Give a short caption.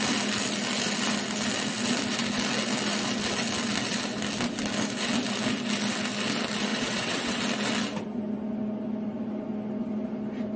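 Hobart wire-feed welder running flux-core wire: the arc crackles and sputters steadily.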